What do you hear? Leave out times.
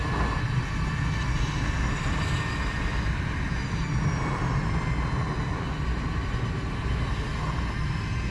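Wind on the microphone at riding speed over the high whine of a 2016 Energica Eva electric motorcycle's motor and drivetrain. The whine slowly falls and rises in pitch several times as road speed changes through the bends.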